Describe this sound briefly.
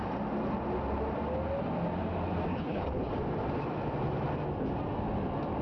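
Interior of a Scania K93CRB Wright Endurance single-deck bus on the move: its nine-litre straight-six diesel and road noise run steadily and loudly.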